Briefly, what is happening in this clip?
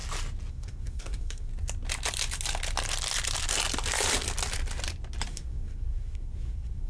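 Foil wrapper of a Topps baseball-card jumbo pack crinkling and tearing as it is opened by hand, in several bursts.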